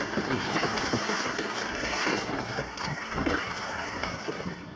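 Lake water rushing and splashing against the hulls of a Hobie Adventure Island sailing trimaran kayak under way, in irregular surges.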